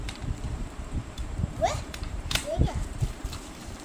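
A hinged plastic pencil box being handled and opened, with a few sharp clicks, over low background voices and two short rising voice-like sounds near the middle.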